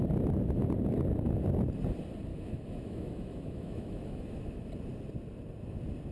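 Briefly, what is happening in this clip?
Wind buffeting the microphone during paraglider flight.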